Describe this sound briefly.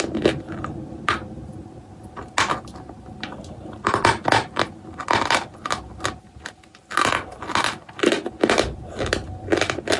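A block of pressed chalk being chewed close to the microphone.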